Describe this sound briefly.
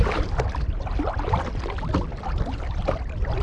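Kayak paddle strokes: the blades dip and splash in sea water and drip between strokes, in irregular splashes over a steady low rumble.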